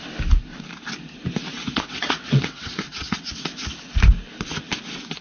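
Stiff baseball cards being handled and moved through a stack one at a time: faint, irregular clicks and rustles of card stock sliding against card, with a soft thump about three and a half seconds in.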